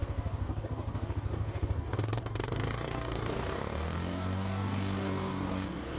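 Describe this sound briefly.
Off-road engines running at low revs: a Honda CRF230F dirt bike's single-cylinder four-stroke and a Yamaha Grizzly quad bike, the pitch rising and falling as they work along a trail.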